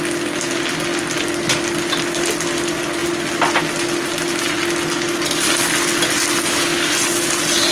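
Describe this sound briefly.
Flat rice noodles and vegetables sizzling in a black steel wok while a metal spatula stirs and tosses them, with a few sharp clinks of the spatula on the wok.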